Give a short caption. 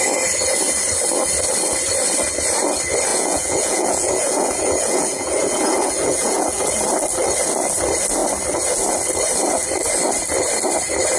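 Hand quern of two heavy stones, the upper millstone turned by hand on the lower one to grind rice into flour: a continuous stone-on-stone grinding rumble with a quick, uneven pulse.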